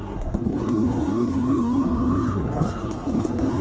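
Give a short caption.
Off-road motorcycle engine revving up and down as the throttle is opened and closed.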